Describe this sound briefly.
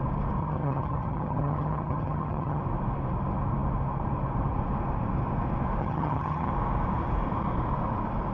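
Steady engine and tyre road noise of a car cruising at motorway speed, heard from inside the cabin.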